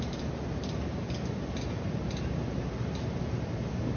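About eight faint, irregular clicks over the first three seconds from a camera's aperture control stepping through its stops as it is set to f/8, over a low steady room hum.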